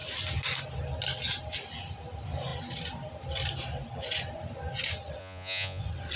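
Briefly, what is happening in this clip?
Fabric scissors cutting through folded cotton fabric: a run of faint, unevenly spaced snips as the neckline is cut out.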